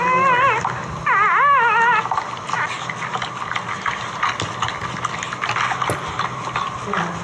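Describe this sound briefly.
Newborn Boxer puppy crying: four high, wavering squeals.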